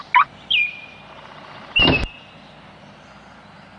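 A car door shuts with one solid thump about two seconds in, after a few short high chirps near the start.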